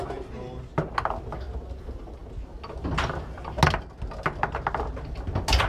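Foosball table in play: the ball and the plastic men knocking and clacking, with sharp knocks at uneven intervals, the loudest about three and a half and five and a half seconds in. Background voices run underneath.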